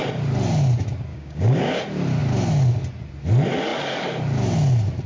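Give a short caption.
Mercedes-Benz E63 AMG V8 with an iPE aftermarket exhaust, revved in a string of short, loud blips, each rising and dropping back, some with a crackly rasp.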